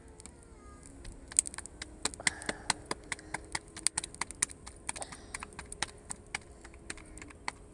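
Hands slapping a ball of roti dough flat between the palms: a quick, irregular run of light slaps and taps, several a second, starting about a second in.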